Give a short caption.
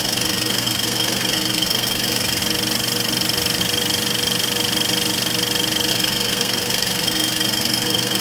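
Film projector running: a steady mechanical whir with a constant hum.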